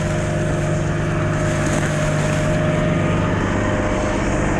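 Engine of a heavy utility bucket truck idling steadily, heard with wind and tyre rumble from a mountain bike rolling past; the engine hum weakens a little about halfway through.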